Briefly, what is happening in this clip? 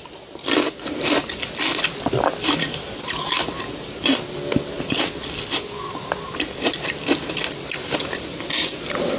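Close-miked biting and crisp chewing of raw bilimbi (kamias) fruit topped with coarse salt.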